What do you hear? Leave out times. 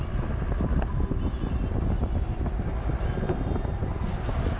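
A Tata Sumo on the move, its engine and road rumble running steadily, with knocks and rattles and wind buffeting the microphone.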